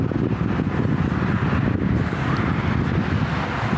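Wind buffeting an outdoor microphone, an irregular low rumble.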